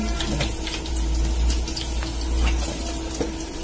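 Fish slices deep-frying in hot oil: a steady sizzle with scattered crackles.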